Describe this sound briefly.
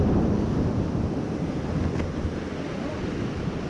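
Ocean surf breaking and washing over the boulders of a rock jetty in a steady rush.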